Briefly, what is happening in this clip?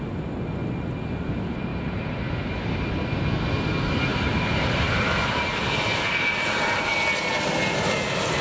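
JetBlue Airbus A321-231's IAE V2500 turbofan engines at takeoff thrust.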